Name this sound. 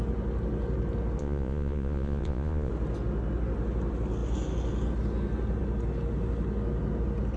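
background hum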